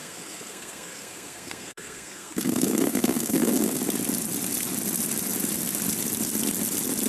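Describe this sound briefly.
Water gushing in a steady stream out of an open bamboo pipe and splashing onto the grassy ground.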